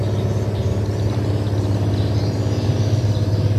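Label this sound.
motor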